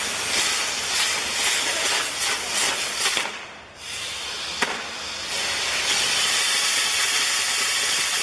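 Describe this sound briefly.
Ground fireworks jetting with a loud, steady hiss.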